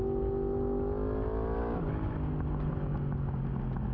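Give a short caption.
Yamaha R1 inline-four race engine at full throttle, heard from on board: its note climbs through the gears, dropping briefly at each upshift.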